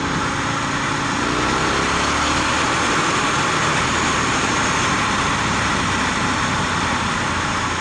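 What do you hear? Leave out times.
Aprilia RSV Mille R's V-twin engine running on the move, with wind rush throughout.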